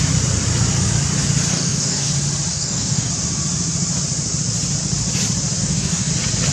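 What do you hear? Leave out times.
A motor vehicle engine running steadily: a constant low rumble under a steady hiss, with a few faint clicks.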